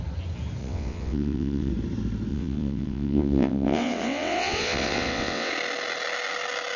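Sport motorcycle engine revving hard, its pitch sweeping sharply up and down about two and a half to three and a half seconds in, during a burnout. A steady hiss from the spinning rear tyre joins from about three and a half seconds in, while the engine's low rumble falls away near the end.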